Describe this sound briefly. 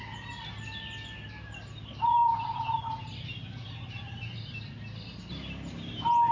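Zebra dove (perkutut) cooing.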